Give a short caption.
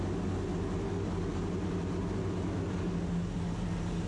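A 565-cubic-inch fuel-injected cross-ram big-block V8 running steadily on an engine dyno. The deep, even exhaust note holds at a near-constant speed with no revving.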